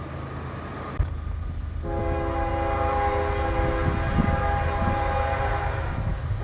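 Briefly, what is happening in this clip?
Norfolk Southern freight locomotive's air horn sounding three long blasts, several notes at once, as the train approaches.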